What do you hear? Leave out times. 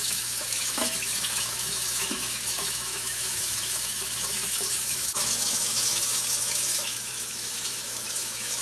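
Kitchen tap running steadily into a stainless steel sink, the water splashing over raw chicken breasts held in the stream, with a few light knocks.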